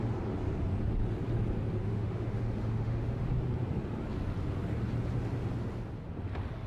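Twin Yamaha outboard motors on a center-console boat running at speed, a steady drone under the rush of water and surf, with wind buffeting the microphone.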